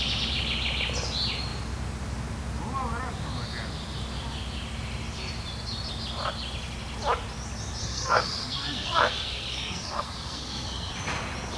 Alanta, Lithuania, manor's park soundscape
soundscape of Alanta's manor park: frogs, birds, people....
13 June 2012, ~15:00